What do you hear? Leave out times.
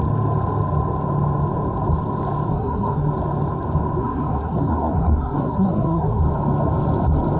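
Underwater sound heard through a camera's housing: a muffled rumble with scattered small clicks and pops, and a steady whine near the top of it that slowly falls in pitch.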